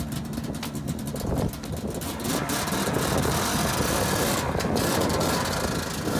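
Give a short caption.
Ski-Doo MXZ 800 snowmobile's two-stroke twin engine running with a steady note.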